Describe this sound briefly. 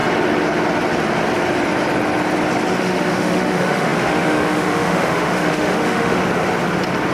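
WAG-5HB electric locomotive standing under the wires, running with a steady whirring hum and a few low held tones.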